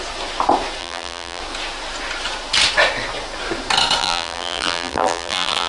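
Irregular sharp clicks and metallic clinks in small clusters, the busiest about two and a half, four and five and a half seconds in.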